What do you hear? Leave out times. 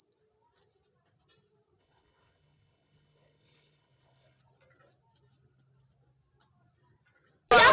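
Crickets trilling in one steady, unbroken high-pitched note, with faint scattered clicks and rustles beneath.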